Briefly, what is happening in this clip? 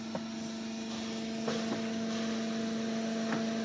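QT4-18 concrete block making machine running with a steady hum from its hydraulic system while pallets of fresh paver blocks are pushed out. Several metallic knocks sound over the hum.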